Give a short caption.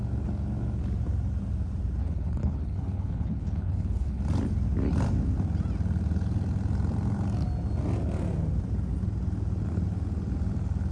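Harley-Davidson Road King's V-twin engine running steadily while riding in a group of motorcycles.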